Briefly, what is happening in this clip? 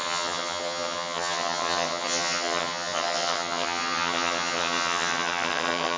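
Peterbilt 520 garbage truck with a Heil STARR automated side-loader body, its engine running as the hydraulic arm lifts and empties a trash cart.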